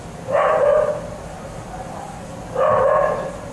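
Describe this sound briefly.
A dog barking.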